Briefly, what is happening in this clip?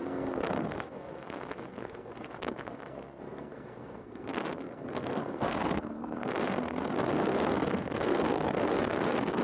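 BMW R 1200 GS Adventure's boxer twin engine revving up and down under throttle at speed, heard through heavy wind noise on the microphone.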